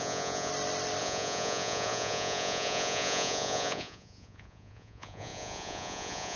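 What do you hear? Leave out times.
Pressure washer running steadily with a foam lance spraying snow foam onto a car: a constant motor hum under the hiss of the spray.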